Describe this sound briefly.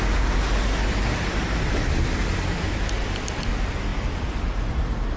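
Steady city street ambience: a low rumble of road traffic that gradually gets quieter.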